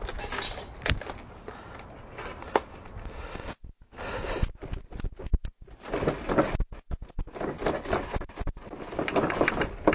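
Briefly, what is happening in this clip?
Plastic deck of a Neuton electric lawn mower being tipped over and shaken, with irregular knocks, rattles and rustling as dirt and grass debris spill out onto the pavement.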